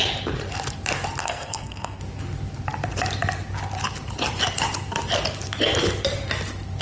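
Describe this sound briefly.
Thick slime being squeezed, pulled and pressed by hand, giving a run of sticky crackles and pops.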